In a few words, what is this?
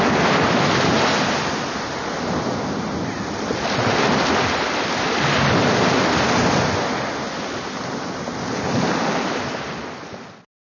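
ocean waves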